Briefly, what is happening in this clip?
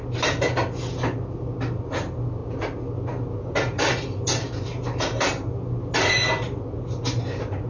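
Scattered clicks and knocks of cookware and utensils being handled at an electric stove, over a steady low hum.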